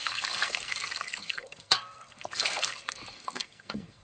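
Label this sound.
pouring water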